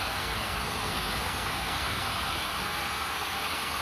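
Steam locomotive 45596 Bahamas, an LMS Jubilee class 4-6-0, releasing steam in a loud, steady hiss with a low rumble underneath.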